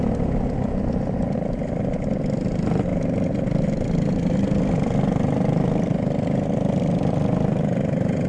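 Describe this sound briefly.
Racing kart's engine heard from an onboard camera on the kart, running hard at race speed, its pitch falling and rising as the driver lifts and gets back on the throttle through the corners.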